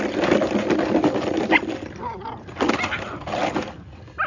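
Belgian Malinois puppy growling as it tugs and shakes a rag, a rough rasping sound for the first couple of seconds, then a few shorter sounds and a brief higher-pitched yip near the end.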